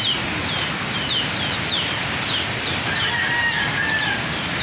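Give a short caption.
Chickens peeping.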